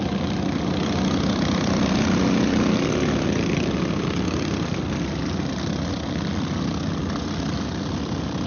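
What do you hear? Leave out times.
Small engine of a junior sprint car buzzing steadily as it laps a dirt oval, growing louder and fainter as the car comes round.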